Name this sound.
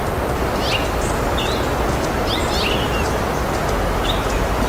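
bird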